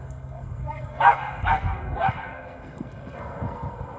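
A dog barking three times in quick succession, a little over a second in, each bark short and high-pitched.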